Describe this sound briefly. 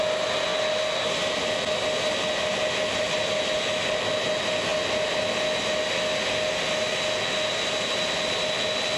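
Lockheed C-5 Galaxy's turbofan engines running at idle on the ramp: a steady jet whine over a constant rushing hiss.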